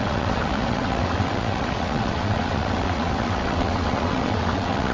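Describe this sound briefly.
A large stockpot of vegetables and sausages at a rolling boil.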